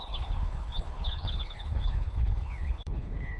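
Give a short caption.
Small birds chirping and twittering, many short calls throughout, over a loud, unsteady low rumble.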